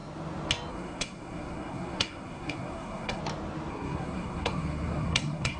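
Ratchet of a Tekton click-type torque wrench clicking on a bolt in the soft aluminium engine case, as the bolt is tightened to 70 inch-pounds. About ten sharp metallic clicks, unevenly spaced, roughly one a second or a little faster.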